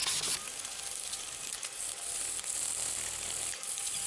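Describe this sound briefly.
1500-grit wet and dry paper being rubbed by hand across a faded plastic BMW E46 M3 inner tail light lens, wet-sanding off the dull, faded surface: a fast, even rasping of short strokes.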